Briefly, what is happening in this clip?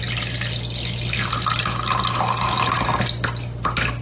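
Water poured from one stainless steel bowl into another, splashing into the liquid already in the lower bowl; this is the cloudy upper water being poured off settled azuki bean paste.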